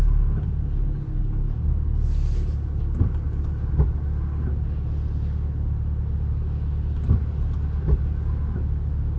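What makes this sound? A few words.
car interior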